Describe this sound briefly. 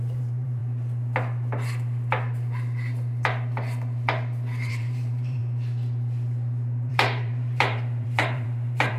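A kitchen knife chops fruit into chunks on a plastic cutting board: sharp, irregular taps in short runs with pauses between them. A steady low hum runs underneath.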